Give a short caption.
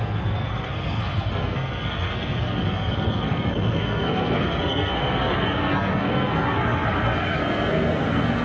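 Steady rumble of engines from road traffic and heavy machinery.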